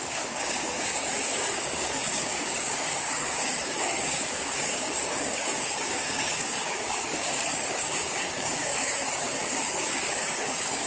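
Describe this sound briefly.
Steady rush of running water, with an even high hiss over it.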